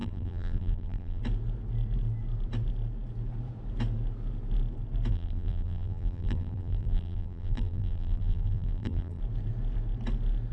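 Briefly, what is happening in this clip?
Bicycle riding along a paved street: a steady low rumble of the ride.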